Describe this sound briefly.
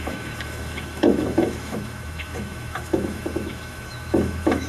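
Hand crimper closing on small wire connectors.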